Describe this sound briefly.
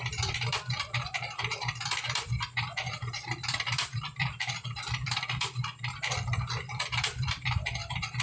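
Rapid, irregular light clicks, much like typing, over a steady low hum.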